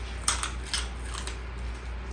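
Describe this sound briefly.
A dog crunching dry kibble: irregular sharp crunches and clicks, some in quick runs.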